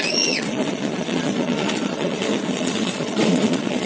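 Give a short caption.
Passenger train running along the track, heard from inside the coach: a steady rumble with many small clicks and rattles.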